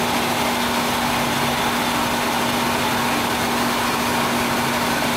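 Steady low hiss with a faint, even hum: background room tone with no distinct events.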